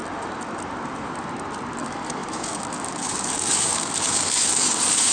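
Thin plastic carrier bag crinkling and rustling as a stingray is pushed into it. It starts about two and a half seconds in and grows louder, over a steady background noise.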